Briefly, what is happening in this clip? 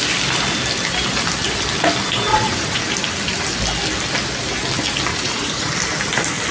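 Hot melted butter in a small frying pan sizzling as a green curd-and-milk masala is poured in.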